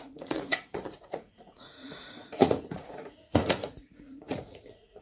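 Cardboard jigsaw puzzle pieces being picked up and set down on a table: irregular light taps and clicks, with a short hiss about two seconds in.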